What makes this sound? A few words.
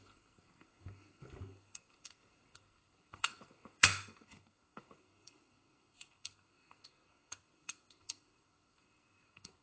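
drill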